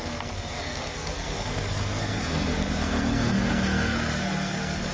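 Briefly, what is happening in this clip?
Small electric drill running steadily with a bit in it, widening a hole in a Speakon connector.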